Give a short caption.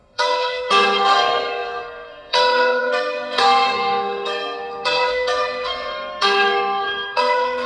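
Fully hand-rung church bells, post-war castings by Giacomo Crespi of Crema, swinging full circle (a distesa) so that their clappers strike in quick, overlapping succession, each stroke ringing on as it fades.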